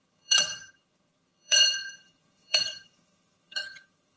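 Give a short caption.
Metal spoon and fork clinking against a white ceramic bowl while tossing a salad.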